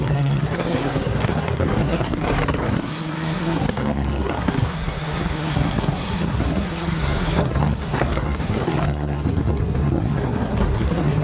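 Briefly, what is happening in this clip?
Quadcopter drone's motors and propellers whirring steadily, the hum shifting in pitch now and then as it manoeuvres, with wind rushing over the microphone.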